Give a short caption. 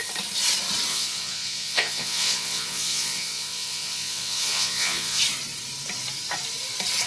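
Chicken pieces sizzling in hot oil in an earthenware handi while a wooden spoon stirs them, scraping and knocking against the clay pot.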